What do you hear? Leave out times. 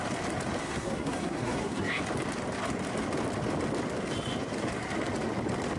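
Several motorcycle engines running together as they follow a bullock cart at speed, with men shouting over them.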